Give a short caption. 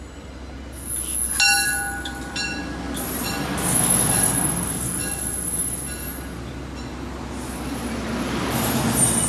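MBTA commuter rail train, cab car leading, approaching with a low steady rumble.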